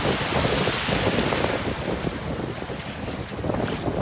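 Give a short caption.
Small sea waves washing in and breaking at the shoreline.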